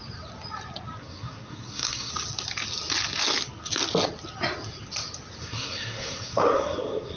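Skin being pulled and torn off a country chicken by hand: a run of ripping and crackling with a few sharp snaps, starting about two seconds in, and one more short tearing sound near the end.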